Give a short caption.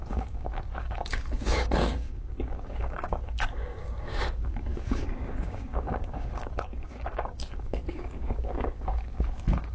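Close-miked eating sounds: biting into and chewing a glazed sausage, a dense run of wet, crunchy clicks and mouth noises.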